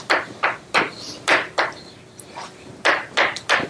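Chalk writing on a blackboard: a quick run of short, sharp taps and strokes as letters are written, about three a second, with a short lull in the middle.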